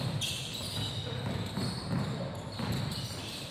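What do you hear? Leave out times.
Basketball game sounds in a gym: the ball bouncing on a hardwood court and short high sneaker squeaks, echoing in the hall.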